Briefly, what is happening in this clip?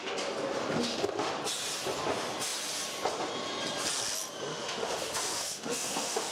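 Dense, continuous clattering and rattling of plastic and metal parts being handled and pulled loose as a pachinko machine's frame is stripped by hand.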